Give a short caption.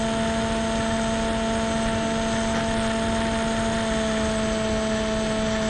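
Onboard sound of an FPV model plane in level flight: its motor and propeller give a steady whine of several held tones over an even hiss of airflow.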